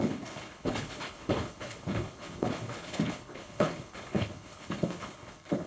Someone knocks on the door. Someone else arrives to open the door. The two characters go inside after the door closes.
Knoc knoc -> Footstep -> Dorr opening -> Footsteps -> Door closing -> Footsteps
Ch1 : Boom (outside the apartment, on the staircase)
Ch2 : Character 1 (inside the apartment, who open and close the door)
Ch3 : Character 2 (on the staircase, who knoc the door and enter)
The sequence is repeated 3 times.